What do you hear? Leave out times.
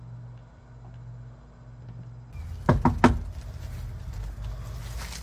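Knocking on a house's front door.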